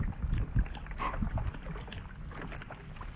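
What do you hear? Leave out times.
Wind buffeting the microphone on a small boat at sea.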